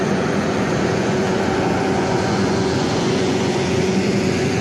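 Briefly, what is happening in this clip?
Alsthom diesel-electric locomotive running with a steady low engine drone as it hauls a passenger train slowly past. In the latter part, the rushing hiss of the passing coaches rolling by grows stronger.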